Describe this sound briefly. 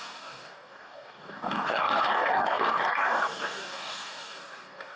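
Scuba diver breathing through a regulator underwater.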